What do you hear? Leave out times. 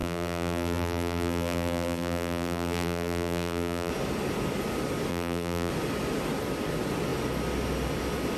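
Car wash machinery running steadily: a loud, even mechanical noise with a steady whine.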